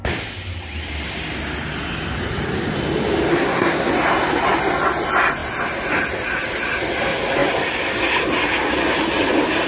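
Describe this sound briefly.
Pressure washer jet spraying a steady hiss of water onto a car's engine bay and frame, rinsing off foaming engine degreaser.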